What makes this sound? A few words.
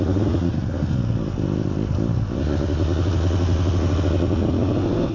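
motorcycle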